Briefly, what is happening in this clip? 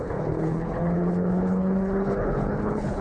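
2014 Mercedes-Benz A 200's 1.6-litre turbocharged inline-four at full throttle, accelerating from a standstill through a six-speed manual gearbox, heard from inside the cabin.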